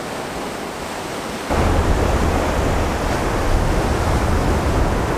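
Surf breaking and washing up the beach as a steady rush of noise. It gets louder and heavier about one and a half seconds in.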